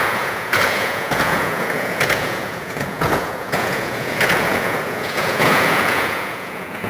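Skateboard wheels rolling on skatepark ramps, a loud rough rumble that swells and fades, broken by several sharp thuds of boards hitting the ramps and floor.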